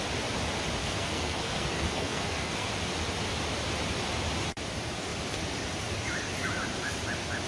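Steady rushing of a nearby river. Near the end a small bird gives a quick trill of chirps.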